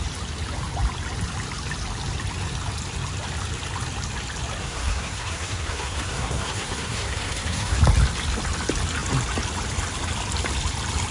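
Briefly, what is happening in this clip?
Small pond fountain spraying water that patters and trickles steadily back onto the pond surface.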